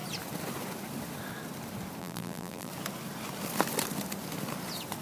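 A flock of feral pigeons feeding on the ground: scattered light clicks and pats of pecking and footsteps, with a brief flutter of wings about three and a half seconds in. A few faint short bird chirps come through.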